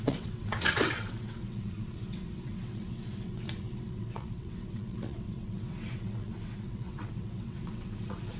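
Kamishibai picture card slid out of a wooden butai frame: two brief swishes, the second about a second in, then a few faint taps as the card is handled. A steady low hum runs underneath.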